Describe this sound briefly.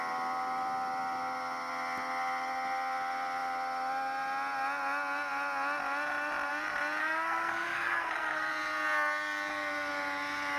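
Yamaha snowmobile engine running at a steady, fairly high pitch as it rides through deep snow, with slight rises and dips in pitch a few times.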